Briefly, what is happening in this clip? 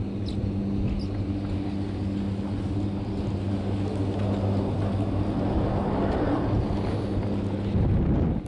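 Detachable chairlift terminal machinery running with a steady hum, while gusts of wind buffet the microphone.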